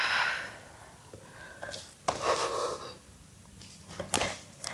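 A woman breathing out during exercise: two faint breaths about two seconds apart, followed by a few faint clicks.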